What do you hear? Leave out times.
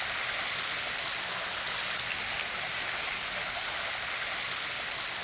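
Steady splashing of water falling into a stone fountain's basin.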